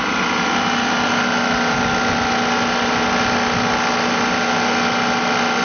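Refrigerant recovery machine running steadily, a hum with a few fixed tones over a hiss, as it pulls the R-22 charge out of an air conditioner and draws the suction pressure down toward a vacuum.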